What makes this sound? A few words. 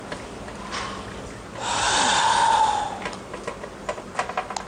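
sigh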